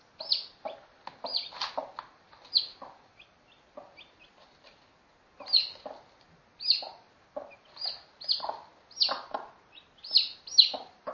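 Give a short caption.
A mother hen and her day-old chicks calling back and forth: the chicks give short high peeps one after another, and the hen answers with low soft clucking that comes in denser bouts several times. This is the clucking a broody hen makes to her newly hatched chicks.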